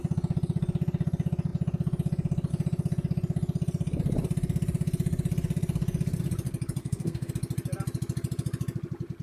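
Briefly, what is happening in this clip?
Small engine of a motorized wooden boat running steadily with a rapid, even beat.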